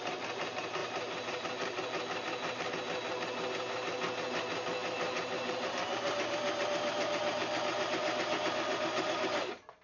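Singer Simple entry-level sewing machine with a light-duty motor, running steadily and stitching through two layers of fleece with a fast, even clatter of needle strokes. It picks up a little speed about five and a half seconds in and stops just before the end. It copes well enough with the thickness.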